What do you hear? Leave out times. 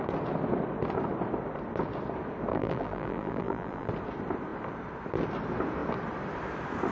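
Fireworks exploding.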